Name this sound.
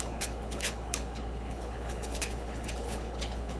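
room tone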